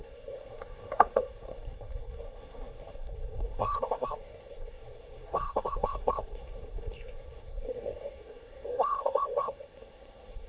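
Zebra dove cooing: quick bursts of three or four short notes, repeated every two to three seconds.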